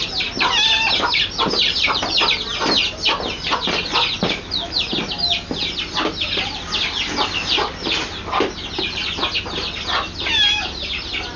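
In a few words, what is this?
bird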